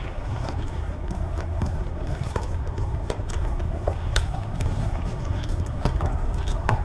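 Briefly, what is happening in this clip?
A person chewing and eating a rice meal close to the microphone: frequent small wet clicks and smacks of the mouth, over a steady low hum.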